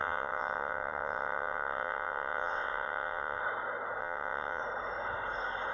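Steady rushing roar of an Airbus A340's four jet engines as the airliner climbs out after takeoff.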